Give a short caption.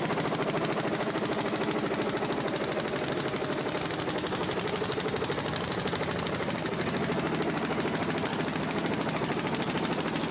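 Landini L55 hot-bulb tractor's single-cylinder two-stroke engine working hard under full load while pulling a plough. Its exhaust is a loud, fast, even string of sharp beats. The tone changes suddenly a few times.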